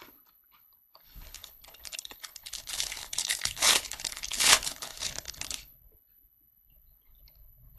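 Foil wrapper of a Bowman's Best baseball card pack crinkling and tearing as it is ripped open by hand. A run of crackling starts about a second in, is loudest around three and a half to four and a half seconds in, and stops about five and a half seconds in.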